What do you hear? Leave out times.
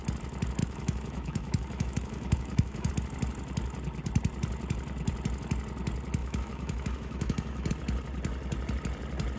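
ET6 model hit-and-miss engine running, a fast clatter of small mechanical clicks with irregular louder firing beats.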